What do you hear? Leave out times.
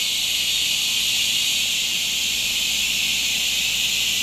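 Taiwan Railways EMU3000 electric multiple unit braking as it pulls into the platform.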